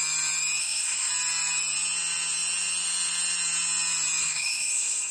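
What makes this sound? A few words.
rotary tool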